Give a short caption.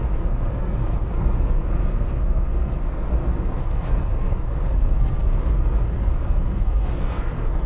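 Steady low rumble of a car driving at road speed, heard from inside the cabin: engine and tyre noise on the road.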